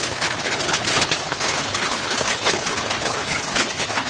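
Rain falling steadily, a dense, even patter.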